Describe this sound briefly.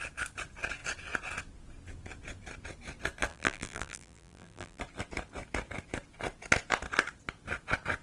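A metal-tipped dotting tool scraping and crushing pressed eyeshadow powder in a plastic palette, in quick runs of scratchy strokes with short pauses between them.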